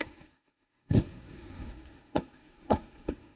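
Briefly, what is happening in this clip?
A marker tip tapping against a writing board as figures are written: about seven short, sharp taps at uneven intervals.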